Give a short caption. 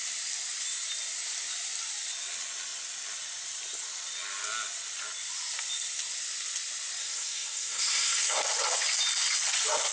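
Tomatoes and eggs frying in a pan over a wood fire.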